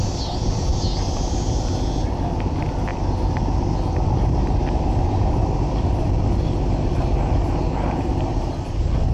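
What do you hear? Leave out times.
Wind buffeting the microphone with a steady low tyre rumble as a bicycle rolls along a paved road.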